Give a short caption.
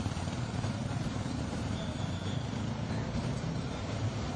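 Engines of a column of motorcycles and a Maruti Gypsy jeep moving slowly past, a steady mix of engine and road noise.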